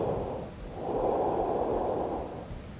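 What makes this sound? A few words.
breathing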